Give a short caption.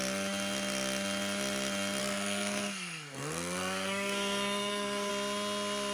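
Echo Kioritz 26 cc two-stroke brush cutter engine catching and revving up to high throttle, held there with three brief dips where the throttle is let off and opened again.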